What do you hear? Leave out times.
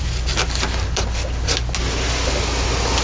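Cardboard scraping and rubbing as an inner guitar box is slid up out of its outer shipping carton.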